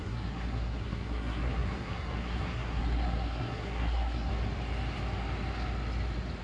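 Steady low rumble of parking-lot traffic and vehicle noise, with no distinct events.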